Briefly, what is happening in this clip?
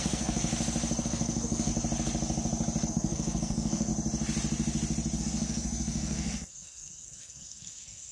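A small engine running steadily with a fast, even pulse.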